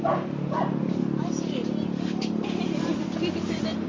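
Children's voices chattering as snacks are handed out, with a dog barking twice in quick succession near the start, over a steady low hum.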